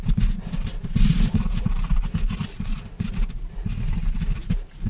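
Charcoal pencil scratching on toned paper in quick, repeated hatching strokes.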